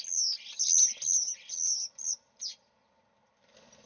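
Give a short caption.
Common starlings calling.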